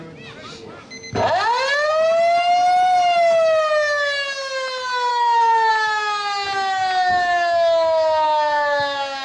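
Football ground's siren sounding full time. It starts about one and a half seconds in, climbs quickly in pitch, then holds one long, slowly falling wail.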